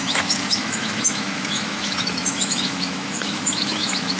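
Small birds chirping, many short high calls a second, over a steady low hum.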